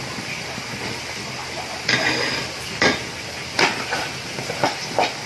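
A metal spoon scraping and knocking against metal pots as rice is scooped from a small pot into a large aluminium steamer pot. There is a short scrape about one and a half seconds in, then several sharp clinks over the next few seconds.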